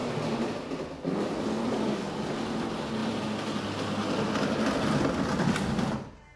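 LGB garden-scale model tram's electric drive whirring, with its wheels rolling on the track, on a test run of the motorisation. It gets louder as the tram comes close, then cuts off suddenly about six seconds in as it stops.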